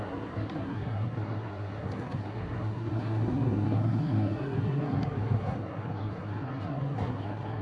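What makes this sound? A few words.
hum and spanner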